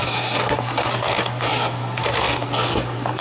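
Scissors snipping through white cardstock in a quick run of short, irregular cuts, trimming away a side flap.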